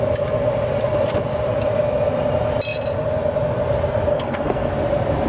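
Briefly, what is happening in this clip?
Noodle-stall cooking: a steady hum, with a few light clinks of a metal ladle and spoon against the stock pot and bowls.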